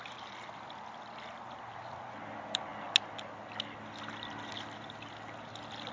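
Steady trickling and lapping of river water, with three sharp clicks about halfway through and a faint low hum underneath from then on.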